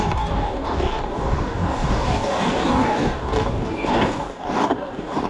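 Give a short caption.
Electric e-bike ridden over rough ground.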